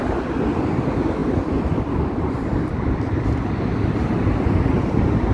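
Steady low outdoor rumble of street traffic, with no clear single event.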